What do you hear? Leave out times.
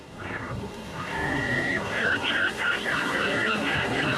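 A flock of birds calling over and over in short, quick calls over the wash of surf.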